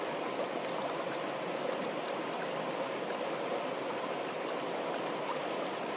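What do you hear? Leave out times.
Shallow, fast-flowing stream rushing steadily over a rippled bed.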